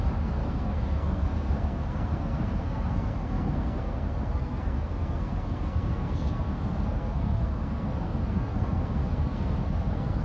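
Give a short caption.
Steady low rumble of the Japan Coast Guard patrol vessel Akitsushima's machinery as she lies at the pier, mixed with wind buffeting the microphone.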